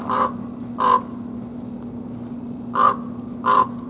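Chickens giving four short, harsh squawks, two close together near the start and two more about three seconds in, over a steady low hum.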